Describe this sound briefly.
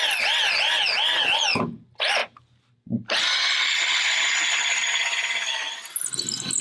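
Cordless Hitachi drill-driver driving TAPCON concrete screws through a fan mounting plate into concrete block.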